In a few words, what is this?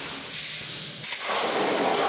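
plasma cutter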